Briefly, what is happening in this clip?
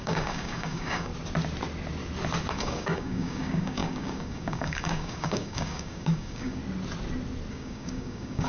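Scattered light clicks and taps with faint rustling from hands sorting through a box of embroidery floss.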